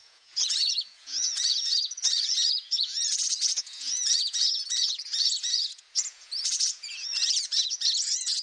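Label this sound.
sunbird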